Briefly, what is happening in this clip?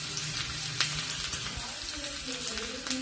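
Hot oil sizzling and crackling in a steel kadai as a battered mixture deep-fries, with many small pops.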